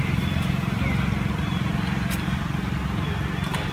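Outdoor background: a steady low rumble, with short high chirps falling in pitch about once a second and a faint click or two.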